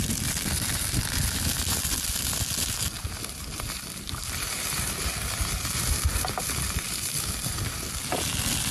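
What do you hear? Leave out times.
Beef burger patties sizzling on a hot stone slab over an open wood fire, with the fire crackling.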